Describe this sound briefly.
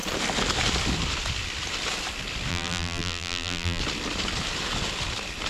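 Mountain bike descending a rough dirt trail: tyres crunching and rattling over stones and roots, with wind rushing over the microphone. The noise surges and dips with the terrain, with many small knocks.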